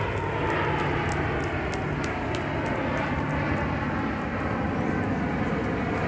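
Steady jet noise from a Blue Angels F/A-18 Hornet flying overhead, its pitch sliding slowly downward as it moves away.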